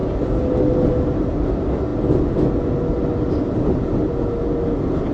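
R142A subway car running on the rails, heard from inside the car: a steady, even rumble of wheels and car, with a faint held tone from about half a second in until shortly before the end.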